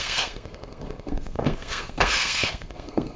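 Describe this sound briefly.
Metal drywall taping knife scraping joint compound across wallboard over screw heads.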